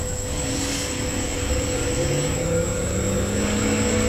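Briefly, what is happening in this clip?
Papst TYP 8550 N 230 V AC axial fan, 80 mm square, starting up on mains power.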